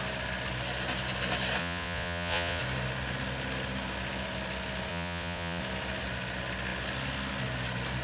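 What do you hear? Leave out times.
Kubota B3350 compact tractor's three-cylinder diesel engine running steadily at idle, with a few short knocks.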